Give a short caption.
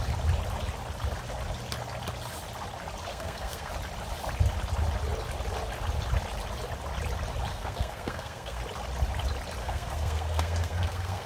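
Three-tier outdoor water fountain running, water trickling and splashing steadily down its tiers.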